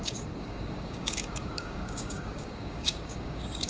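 Small sewing scissors snipping cloth: several quick, faint snips at irregular intervals, clipping into the seam allowance around a stitched neckline so the neck turns out neatly.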